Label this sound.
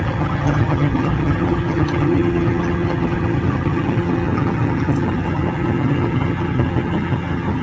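washing machine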